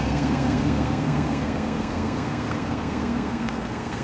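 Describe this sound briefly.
A road vehicle's engine running close by, fading gradually as it moves away.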